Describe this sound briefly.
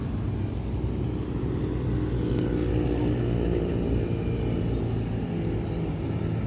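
An engine running steadily, with voices in the background and a few sharp clicks.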